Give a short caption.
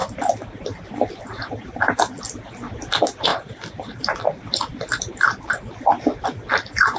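Close-miked chewing and biting of fried chicken wings.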